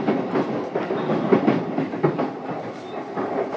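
Running noise inside a JR East E233-7000 series electric train's motor car, a steady rumble with the wheels clattering over the rail joints in quick, irregular clicks.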